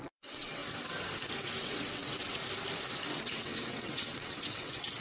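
Green chillies and seeds sizzling in hot oil in a frying pan: a steady hiss with frequent sharp crackles and pops, after a brief break in the sound near the start.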